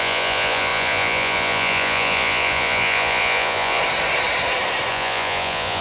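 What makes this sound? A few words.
steam locomotive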